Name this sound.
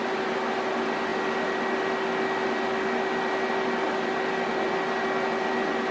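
TIG welder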